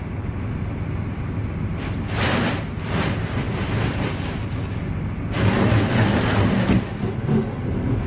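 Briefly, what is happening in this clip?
Water from a fire hose drumming against the tractor cab's windows, heard from inside the cab, swelling in several loud surges as the spray sweeps across the glass. A steady low engine hum runs underneath.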